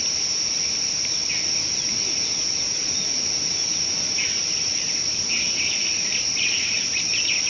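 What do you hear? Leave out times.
A steady, high-pitched drone of insects.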